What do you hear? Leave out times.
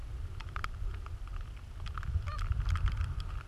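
Wind rumbling on the camera microphone while walking, with scattered light clicks and ticks throughout.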